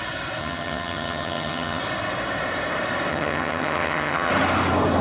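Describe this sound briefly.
ROPA Tiger self-propelled sugar beet harvester at work, a steady diesel engine drone mixed with the noise of its machinery.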